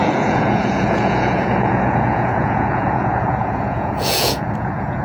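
Steady rumble of a vehicle engine running, with the background noise of traffic. About four seconds in there is a short, sharp hiss.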